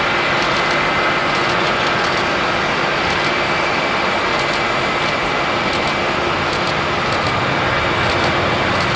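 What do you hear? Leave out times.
Airbus A320-family jet airliner landing and rolling out on the runway.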